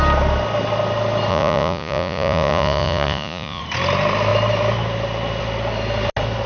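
JCB backhoe loader's engine running under load as it pushes and lifts soil with its front bucket, a steady drone with a higher whine that rises and falls about two and a half seconds in.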